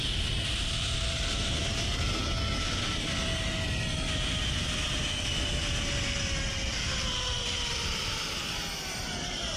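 Zipline trolley running fast along the steel cable: a continuous whirring whine over a loud rush of wind. The whine slowly drops in pitch and the sound eases near the end as the trolley slows toward the landing.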